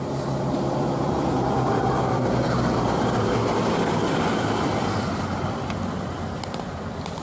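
A motor vehicle passing, its low engine hum swelling and then fading away. A few sharp clicks come near the end.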